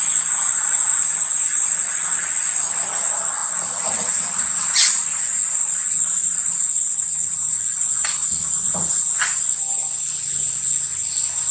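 Steady, high-pitched buzzing drone of forest insects such as cicadas or crickets. About four and a half seconds in there is a short, sharper sound.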